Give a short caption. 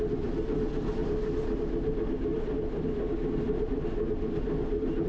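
Continuous loud cab noise of a Baldwin K-36 narrow-gauge steam locomotive working upgrade: the oil fire burning in the firebox and the locomotive running.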